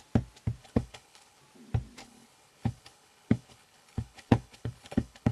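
Classic ink pad in Aventurin dabbed onto a red rubber stamp on a clear acrylic block to ink it. It makes a run of about fifteen sharp, irregular taps, roughly two to three a second.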